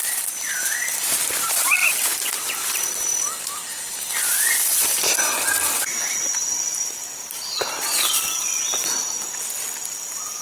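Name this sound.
footsteps in leaves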